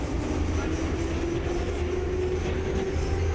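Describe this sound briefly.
Ezh3 metro train pulling away and accelerating, heard inside the car.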